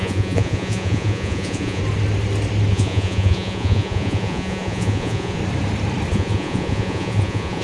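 Steady rain falling on a hard, wet rooftop terrace: an even hiss with scattered drop ticks and a steady low hum underneath.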